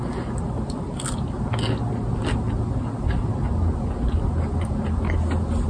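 A person biting into and chewing a crinkle-cut french fry, quietly, with small scattered mouth clicks.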